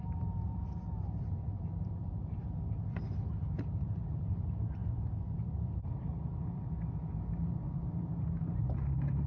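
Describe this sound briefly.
A steady low outdoor rumble.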